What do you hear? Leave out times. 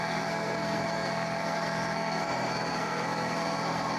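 Steady electric machine hum: several unchanging tones layered together with a faint high whine, holding without a break.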